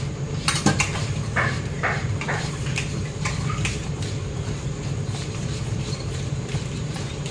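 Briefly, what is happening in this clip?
Metal spatula clinking and scraping against a metal wok of simmering noodle gravy.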